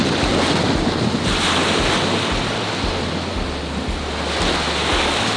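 Small waves breaking and washing up onto a sandy beach, the surf swelling about one and a half seconds in. Wind rumbles on the microphone underneath.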